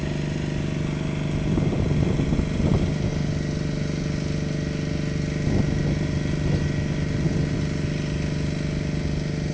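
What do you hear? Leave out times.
A steady low engine hum, like an engine idling, with a few short irregular knocks now and then.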